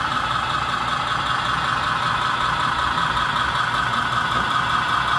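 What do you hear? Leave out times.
Model Kansas City Southern ES44 locomotive and its covered hopper cars running along the layout track. It makes a steady mechanical hum with a fine rapid pulse that grows louder as the train comes close and passes.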